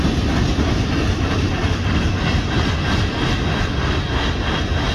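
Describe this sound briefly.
A freight train's cars rolling steadily past close by: the continuous noise of steel wheels on the rails as tank cars, covered hoppers and boxcars go by.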